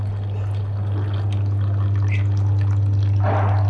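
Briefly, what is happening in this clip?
Self-service coffee machine dispensing coffee into a paper cup: a steady pump hum under the pouring and trickling of the liquid.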